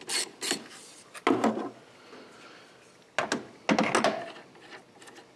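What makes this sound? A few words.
ratchet wrench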